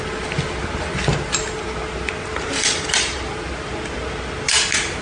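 Copal-MXV leaf shutter of a Yashica 635 twin-lens reflex camera being worked. A soft knock comes about a second in, then two pairs of sharp clicks, the two clicks in each pair about a third of a second apart.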